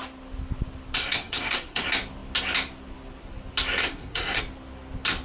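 Sharp metallic clicks and clanks in quick runs, about ten in all, with a dull thump about half a second in, from the chain hoist and steel battery frame as the hanging battery pack is handled.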